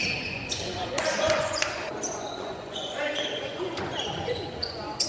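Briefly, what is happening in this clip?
Basketball game in a gym.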